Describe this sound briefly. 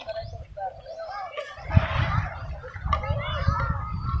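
Small waves washing onto a sandy shore.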